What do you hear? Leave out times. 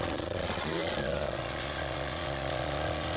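Enduro motorcycle engines revving hard in repeated bursts, the pitch rising and falling as the bikes labour up steep, rocky climbs.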